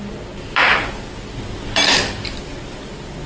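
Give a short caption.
A utensil clinking and scraping inside a stainless steel cocktail shaker.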